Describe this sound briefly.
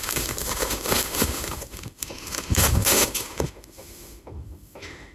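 Clear plastic shrink wrap being torn and crinkled off a CD album.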